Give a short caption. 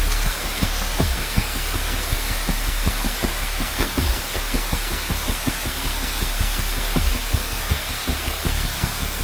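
Low, throbbing rumble with a steady hum underneath, from a TV drama's soundtrack during a tense scene.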